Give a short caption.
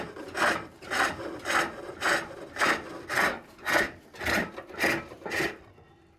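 Hook tool cutting inside a wooden box turning on a pole lathe.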